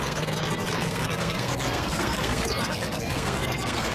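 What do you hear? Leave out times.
Motorcycle engine running steadily under way, with wind and road rush on the bike-mounted microphone and other motorcycles riding alongside.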